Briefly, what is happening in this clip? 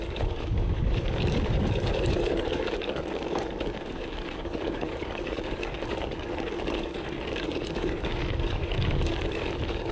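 Gravel bike tyres rolling over a rough, stony track, with small stones crunching and clicking under the wheels and the bike rattling. Wind buffets the GoPro microphone in low gusts.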